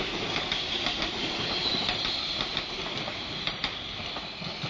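Passenger train hauled by an SS8 electric locomotive passing close by at speed: a steady rushing rumble with many sharp, irregular clacks of the wheels over rail joints, growing slightly fainter near the end.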